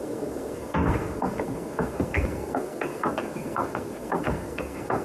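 Table tennis rally: the celluloid ball clicking off the table and the players' bats in quick alternation, several clicks a second. The first click, about half a second in, is the loudest.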